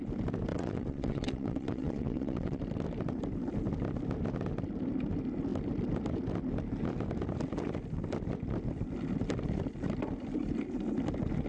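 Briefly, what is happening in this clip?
A mountain bike ridden fast over a rough dirt trail, heard from a camera mounted on the bike: steady wind rush on the microphone with constant rattling and knocking from the bike and mount over the bumps.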